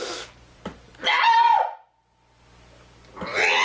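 A man's strained vocal effort while hanging one-armed from a pull-up bar. There is a short breathy grunt at the start, a strained groan about a second in, and then, near the end, a loud, long, high-pitched straining scream that holds one pitch.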